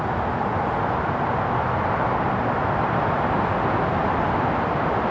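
Steady, even outdoor rumble and hiss with no knocks, clanks or distinct tones.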